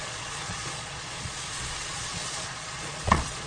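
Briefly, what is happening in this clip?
Chopped garlic and spring onion with soy sauce sizzling in hot oil in a nonstick pan while a spatula stirs them.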